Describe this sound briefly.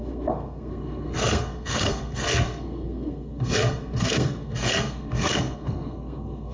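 Lemon peel being zested on a stainless steel box grater.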